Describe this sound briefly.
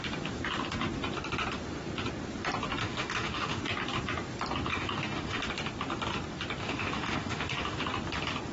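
Steady typing on a Drevo Gramr mechanical keyboard fitted with lubed Gateron Clear 35g linear switches and thick XDA-profile keycaps, giving a deep, thocky clatter of keystrokes. The typing is dense, with a few short pauses.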